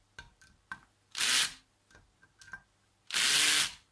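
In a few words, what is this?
cordless drill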